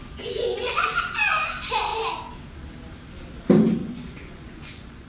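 A young child's high-pitched voice laughing for about two seconds, then a single sharp thump about three and a half seconds in.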